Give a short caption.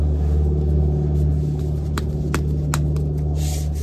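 Rubber flip-flops slapping against bare heels.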